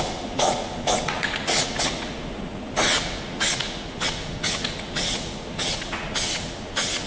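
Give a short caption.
Plasti Dip Glow aerosol spray can hissing in quick, short, repeated bursts as a coat is sprayed on, with a few brief pauses.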